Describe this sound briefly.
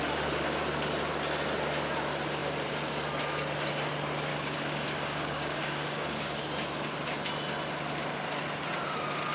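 Diesel locomotive hauling a passenger train through a railway yard: a steady engine hum and rolling noise.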